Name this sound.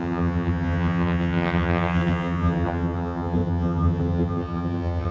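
backup alarm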